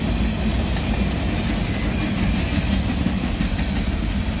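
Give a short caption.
Long freight train of covered hopper cars rolling past: the steady rumble and rattle of steel wheels running over the rails.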